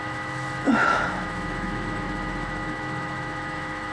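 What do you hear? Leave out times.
Steady electrical hum made of several fixed tones.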